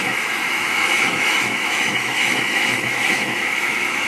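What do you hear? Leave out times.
Gas torch burning steadily, an unbroken hiss with a constant high-pitched edge.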